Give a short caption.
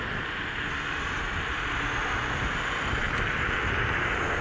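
Steady wind rush over the microphone with road and tyre rumble from an electric scooter riding at speed.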